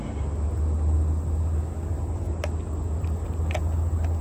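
A baitcasting fishing reel handled: two sharp clicks a little over a second apart, with a few fainter ticks, over a low steady rumble.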